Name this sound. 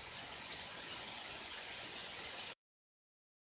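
rain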